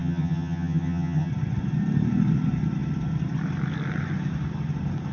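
Riding rice transplanter's engine running steadily while it plants seedlings, a low even hum that grows slightly fainter.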